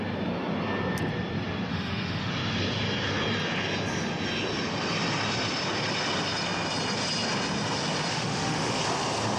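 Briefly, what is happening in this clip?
Boeing 767-300ER on final approach, its twin jet engines growing steadily louder as it comes in low and close.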